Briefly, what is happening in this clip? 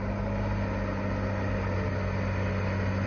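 Komatsu D53P bulldozer's diesel engine running steadily and loudly.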